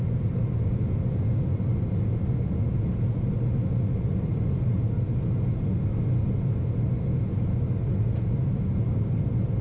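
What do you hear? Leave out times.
Steady cabin noise inside a Boeing 777-300ER on approach, heard at a window seat beside the wing: a low rumble of airflow and its GE90-115B turbofan engines, with a faint steady high whine.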